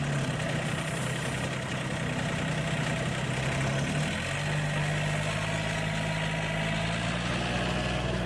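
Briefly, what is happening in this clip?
Compact wheel loader's engine running as it drives, its pitch shifting up and down.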